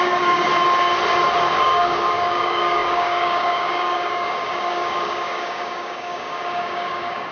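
A long freight train with a Canadian Pacific AC4400CW remote diesel locomotive on the rear going past and pulling away. Its running noise and a steady multi-pitched whine slowly fade as it recedes.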